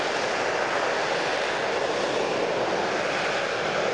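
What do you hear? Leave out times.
Harrier GR9A's Rolls-Royce Pegasus vectored-thrust turbofan running at high power in the jetborne hover: a steady, loud jet noise with a whine that slowly wavers and drifts in pitch as the aircraft turns.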